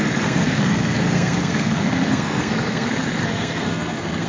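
A motor vehicle's engine running steadily at low revs, a loud, even rumble.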